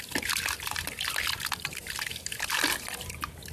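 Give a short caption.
Hands squeezing and crumbling soaked sand-cement chunks in a bucket of water: irregular squelching and sloshing, with water splashing and dribbling back into the bucket.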